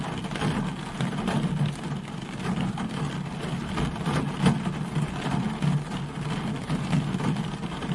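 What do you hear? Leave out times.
Steady rain falling on a car, a dense, even patter of drops with a low drumming undertone.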